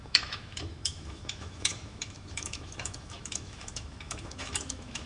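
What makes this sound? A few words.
wrench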